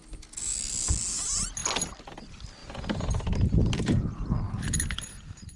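A hooked bass splashing briefly at the surface as it is grabbed by the lip and lifted out of the water into a kayak, followed by a few sharp clicks and knocks and heavy rumbling handling noise as the hook is worked out of its mouth.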